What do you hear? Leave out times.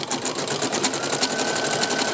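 Brother NV2600 embroidery machine stitching at speed, a fast, dense chatter of needle strokes with a steady whine.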